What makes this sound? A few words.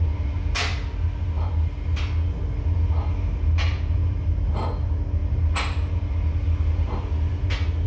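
spindle moulder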